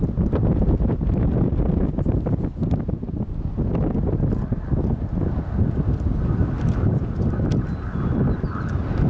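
Wind blowing across the camera microphone: a loud, steady low rush that flutters with the gusts. It cuts off abruptly just before the end.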